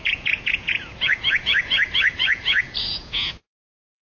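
A small songbird singing: a quick run of repeated chirps, then a string of downward-slurred notes about five a second, ending in two short buzzy notes before it cuts off suddenly.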